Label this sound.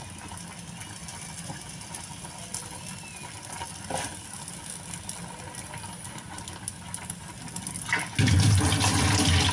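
running water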